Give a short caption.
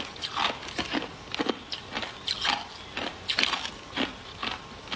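Hard clear ice being bitten and crunched between the teeth.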